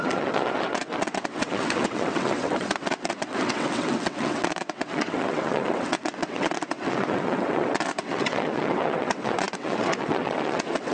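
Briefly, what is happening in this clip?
Daytime fireworks barrage.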